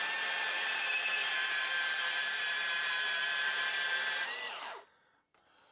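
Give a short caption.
Makita cordless portable bandsaw with an 18-teeth-per-inch standard blade cutting thin-wall steel box section, a steady motor whine under load.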